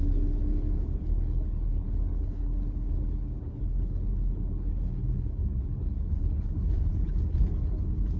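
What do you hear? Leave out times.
Car engine and road rumble heard from inside the cabin while driving slowly through town, a steady low drone with a faint hum.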